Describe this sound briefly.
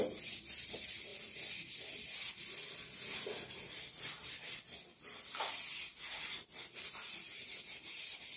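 Hand-held whiteboard eraser rubbed back and forth across a whiteboard, wiping off marker writing in quick repeated strokes.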